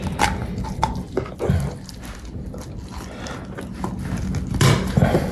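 Kitchen shears crunching through the rib bones along a raw chicken's backbone: a few faint snips, then one sharp, louder snap near the end.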